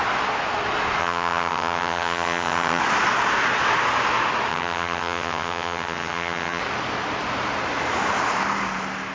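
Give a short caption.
Airbus A380 jet engines on final approach and landing: a steady rushing roar that swells as the four-engine jet passes close, mixed with road traffic noise.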